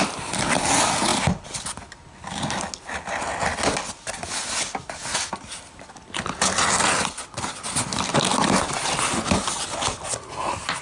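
A small blade slitting the packing tape on a cardboard shipping box, with tape tearing and cardboard scraping in several spells of scratchy noise and sharp clicks. Near the end the box flaps are pulled open.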